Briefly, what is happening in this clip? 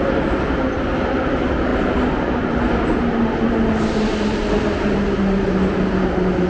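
St. Petersburg metro train running loud in the station, its motor whine falling slowly and steadily in pitch as the train slows.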